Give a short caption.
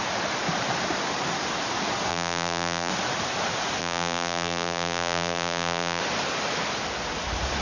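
Steady rushing of a small two-tiered waterfall, about 7 m high, pouring into its pool.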